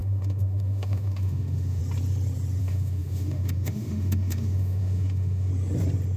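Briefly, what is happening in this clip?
A car's engine running, heard from inside the cabin.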